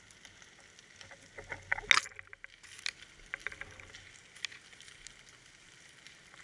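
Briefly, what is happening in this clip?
Underwater sound muffled by a GoPro's waterproof housing: a steady faint hiss with scattered clicks and knocks of the rig.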